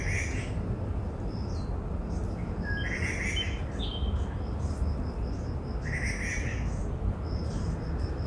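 A bird calling, a short chirping phrase repeated three times about three seconds apart, over a steady low rumble.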